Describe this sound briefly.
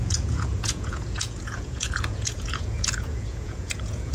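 A person eating boiled snails close to the microphone: irregular wet chewing with sharp clicks and smacks, over a steady low hum.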